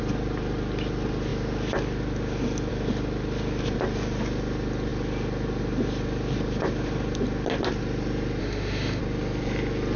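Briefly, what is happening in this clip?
A steady low mechanical hum.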